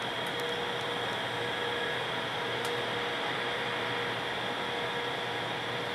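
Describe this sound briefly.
British Rail Class 92 electric locomotive standing with its blowers and electrical equipment running: a steady fan-like rush with a constant high whine and a lower hum.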